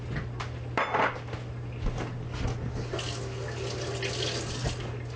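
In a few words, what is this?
faucet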